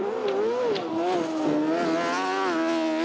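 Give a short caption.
Autocross race engines revving hard on a dirt track.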